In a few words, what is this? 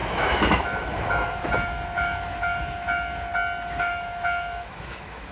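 level crossing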